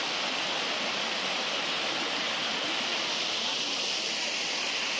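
Steady rushing of flowing water, like a mountain stream: an even hiss with no breaks or changes.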